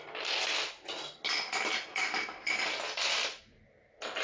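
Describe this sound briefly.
Wooden dominoes, blocks and levers of a Zig & Go chain-reaction set toppling and clattering one after another, with marbles running and clicking along the wooden tracks, in a string of knocks and rattles.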